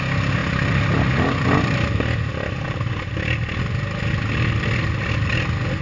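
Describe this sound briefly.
ATV engines running steadily while riding through mud, heard through a helmet-mounted camera.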